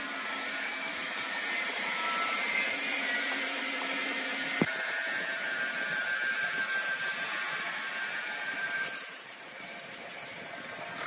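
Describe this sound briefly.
Large horizontal band sawmill running and cutting through a log of red hardwood: a steady high whine and hiss from the blade, with a few sharp clicks.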